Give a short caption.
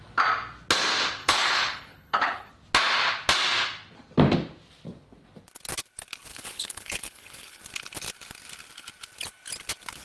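A mallet knocking a glued wooden leg onto a bed side panel.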